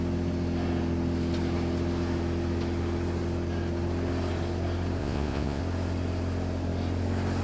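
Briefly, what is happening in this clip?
A 2014 Jeep Wrangler Unlimited Rubicon's 3.6-litre V6 running steadily under load as the Jeep crawls up a steep rock ledge.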